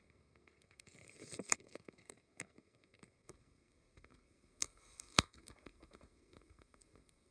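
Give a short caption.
A paper sticker being peeled off its backing sheet, with a soft tearing and paper rustling, and a few sharp clicks as fingers handle the paper.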